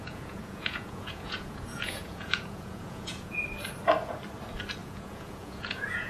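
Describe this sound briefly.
Ginger tabby cats chewing dry kibble: faint, irregular crunching clicks.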